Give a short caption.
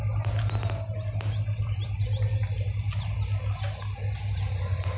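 Birds chirping faintly over a steady low rumble.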